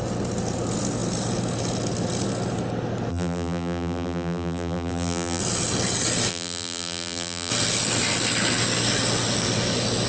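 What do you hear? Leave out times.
Brass HOn3 Ken Kidder Porter Mogul 2-6-0 model locomotive running on its track: a steady electric-motor hum with gear and wheel noise.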